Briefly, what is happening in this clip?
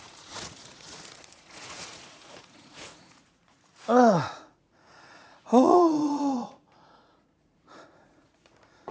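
Plastic packaging wrap crinkling and rustling in irregular spells as the parts of a new office chair are unwrapped.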